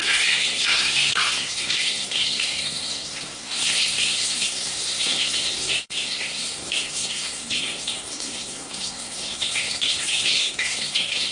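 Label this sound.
frying oil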